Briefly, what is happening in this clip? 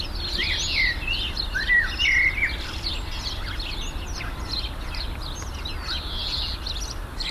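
Several small birds chirping and singing over one another, a busy scatter of quick high notes and short phrases that keeps on throughout, over faint steady background noise.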